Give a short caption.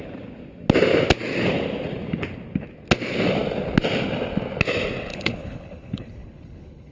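Shotguns firing repeatedly at pheasants flying over, about twenty shots, some close and loud, others more distant, each trailing off in an echo.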